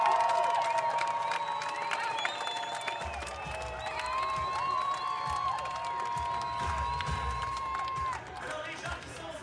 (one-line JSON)
{"title": "Place des Arts, Montreal, Lhomme canon", "date": "2010-07-18 20:30:00", "description": "World Listening Day.\nFestival Juste Pour Rire", "latitude": "45.51", "longitude": "-73.57", "altitude": "30", "timezone": "America/Montreal"}